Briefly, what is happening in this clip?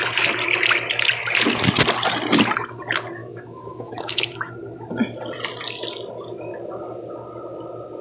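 Water splashing and sloshing in a plastic kiddie pool as a toy is swished through it.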